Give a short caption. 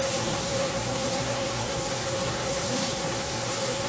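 Steady rushing ventilation noise with a constant hum from the exhaust hood over a gas charbroiler, mixed with the sizzle of burger patties cooking on the grill.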